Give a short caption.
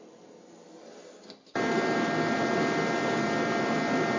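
Hand work on a metal workbench: rubbing and scraping, ending with a bare copper-clad circuit board being scrubbed with an abrasive pad.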